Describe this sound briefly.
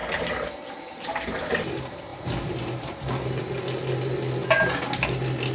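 Kitchen tap running into a stainless steel sink while an item is rubbed and rinsed under the stream, with a few light clatters.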